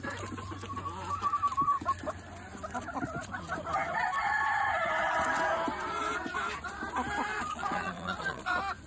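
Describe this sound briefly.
A flock of chickens clucking and calling around food, with roosters crowing among them.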